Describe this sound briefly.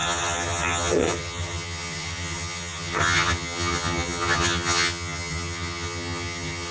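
Meat sauce sizzling in a stainless steel pan while a wooden spoon stirs it, with scattered scrapes and knocks of the spoon.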